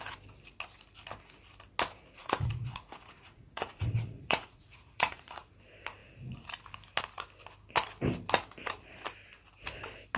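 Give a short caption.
Tealight packaging being handled and opened, giving faint, irregular crinkles and sharp crackles scattered throughout.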